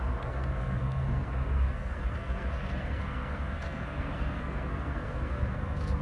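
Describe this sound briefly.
A steady low rumble with a faint hum and hiss over it, with no distinct events.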